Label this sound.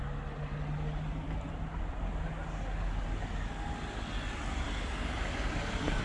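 traffic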